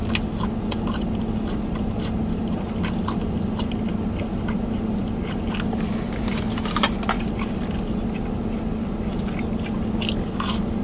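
A person chewing food close to the microphone, with scattered wet mouth clicks, over a steady low hum.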